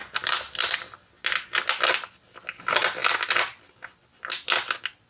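Paper rustling and scraping as a drawn paper card is slid out of a paper pocket and handled. The rustling comes in four separate bursts of about a second each.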